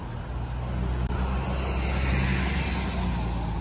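City road traffic: a motor vehicle's engine hum and tyre noise passing close, growing louder to a peak midway, then cut off suddenly near the end.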